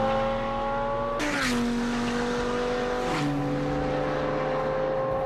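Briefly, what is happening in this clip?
Lamborghini Gallardo Spyder's V10 engine accelerating hard.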